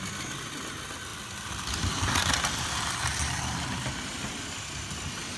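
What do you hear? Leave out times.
Several battery-powered Tomy Plarail toy trains running on plastic track.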